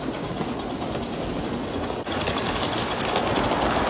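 Gauge 1 live-steam locomotive, SR&RL No. 24, running with a train: a steady hiss of steam with the wheels clicking over the rail joints. About two seconds in the sound cuts to a brighter, slightly louder stretch.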